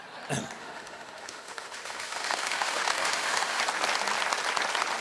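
Audience applauding: the clapping starts faint, swells over the first two seconds or so, and then holds steady.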